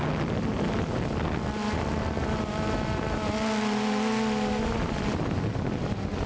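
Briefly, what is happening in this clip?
DJI Phantom 2 Vision+ quadcopter's motors and propellers buzzing steadily from close by, their pitch wavering as the motor speeds shift.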